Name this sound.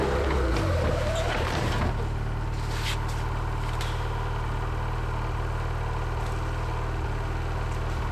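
snowmobile engine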